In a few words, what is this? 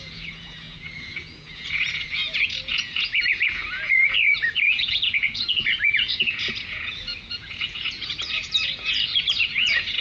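songbirds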